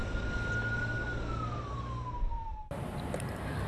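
An emergency-vehicle siren holding one steady tone, then falling in pitch for about a second and a half and cutting off suddenly about three seconds in, over a low engine rumble from heavy vehicles.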